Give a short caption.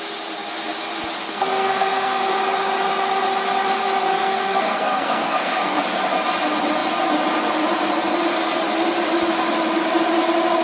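Band saw running and cutting through a large-diameter black plastic pipe: a steady whine of several held tones over a hiss.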